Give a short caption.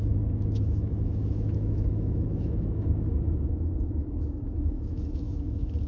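Car driving uphill, heard from inside: a steady low engine and road rumble, with the engine's hum fading and returning several times.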